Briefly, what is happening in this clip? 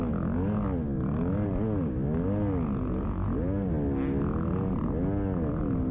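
Motocross bike's engine revving up and down over and over as it is raced around a dirt track.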